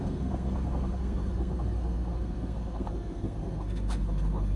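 Ginetta G40 race car's engine and drivetrain heard from inside the cockpit, running at low speed with a steady low rumble. It cuts off abruptly at the very end.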